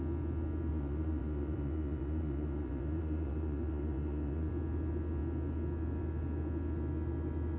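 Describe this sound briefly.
Cabin noise of a Boeing 737-800 during climb-out: the CFM56 turbofan engines' steady drone, a deep hum under a set of steady whining tones.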